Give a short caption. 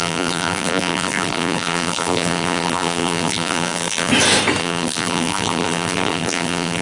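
Eating rice with chicken curry: faint wet chewing, with mouth clicks and smacks at irregular moments.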